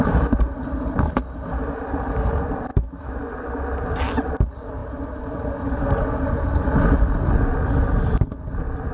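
Stunt scooter wheels rolling over concrete: a steady rumble, broken by a few sharp knocks.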